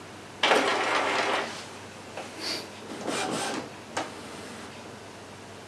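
Epson WF-2010W inkjet printer's carriage mechanism running: a motor burst of about a second, then shorter mechanical movements and a sharp click about four seconds in. The printer is moving the print-head carriage to bring forward the cartridge it has flagged, here a refillable black cartridge it does not recognise.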